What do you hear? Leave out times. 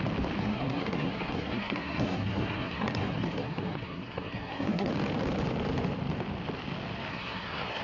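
Fireworks display: aerial shells bursting in a dense, continuous barrage, the booms and crackle running together into one roar. A couple of sharper single bangs stand out along the way.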